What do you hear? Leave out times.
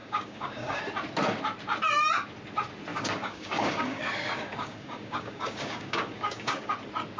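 Chickens clucking on and off throughout.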